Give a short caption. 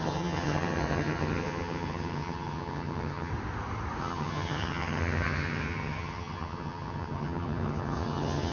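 Road traffic: vehicles passing one after another, each swelling and fading. The loudest pass.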